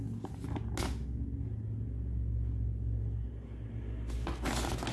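Paper manual sheet rustling as it is handled near the end, after a single sharp click about a second in, over a steady low hum.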